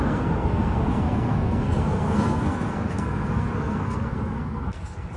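Steady low rumble of outdoor background noise, even in level, that drops away abruptly near the end.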